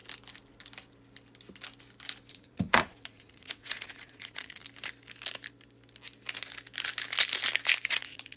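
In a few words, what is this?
foil wrapper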